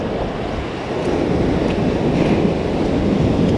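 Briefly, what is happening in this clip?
Ocean surf washing over a rocky shore, with wind rumbling on the microphone.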